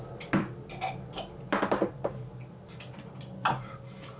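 A man gagging and retching in short heaves, sickened by the smell of freshly opened surströmming (fermented herring). The heaves come about half a second in, as a quick cluster around two seconds in, and once more near the end.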